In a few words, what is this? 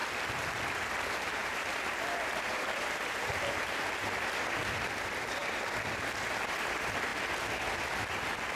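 audience applause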